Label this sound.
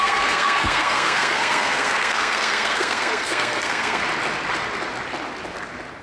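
applause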